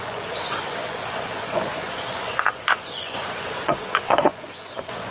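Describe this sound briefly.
Stone mortar and pestle knocking.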